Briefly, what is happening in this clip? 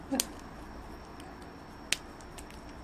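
Siberian chipmunk gnawing at a chestnut's shell.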